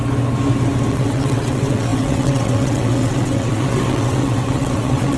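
Steady low electric hum of commercial kitchen equipment, with a few fainter higher tones over an even background hiss.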